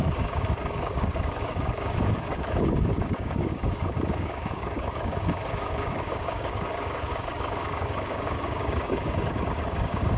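A steady low rumble like an idling engine, with a single sharp click near the end.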